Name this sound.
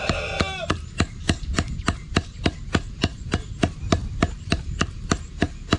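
cleaver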